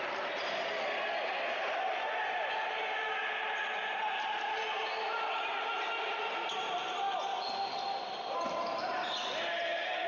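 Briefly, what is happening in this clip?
Live basketball play echoing in a sports hall: a basketball bouncing on the court as it is dribbled, with players and others calling out over the game noise.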